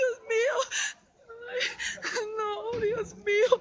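A woman crying out in panic, repeating 'Dios mío' in a high, wavering, whimpering voice, with a short break a little over a second in.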